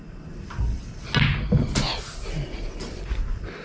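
Leather cue tip striking the cue ball low for a stun screw (backspin) shot on a pool table: a sharp click about a second in, then a second click about half a second later as the cue ball meets the object ball, and a fainter knock near the end.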